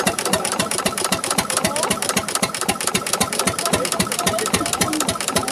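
Horch engine idling steadily, an even, rapid run of firing beats with no change in speed.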